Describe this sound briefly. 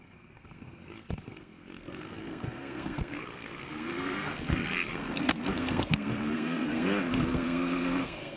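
Motocross dirt bike engine running hard, its pitch repeatedly rising under throttle and dropping back as the rider backs off, with sharp knocks and rattles from the bike on the rough dirt track.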